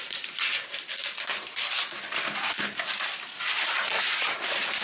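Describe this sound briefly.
Large paper rub-on transfer sheets crinkling and rustling as they are unrolled and handled.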